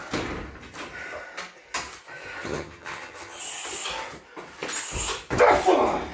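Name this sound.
heavy bag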